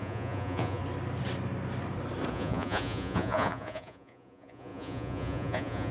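Handling noise from a phone being moved and set down: a few sharp knocks and clicks, the loudest about three and a half seconds in, over a steady low hum. The sound drops out almost completely for about a second just after four seconds.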